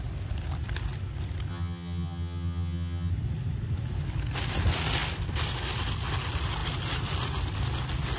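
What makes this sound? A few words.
camera handling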